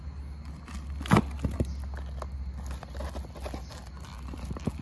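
Thin plastic of a collapsible Carry the Sun solar lantern crinkling and clicking as it is handled and pressed, with one sharper knock about a second in.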